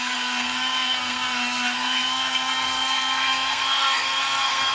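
Dremel rotary tool running steadily with a small wire wheel, brushing the glue and silicone coating off the end of an LED strip: an even motor whine over a scratchy hiss.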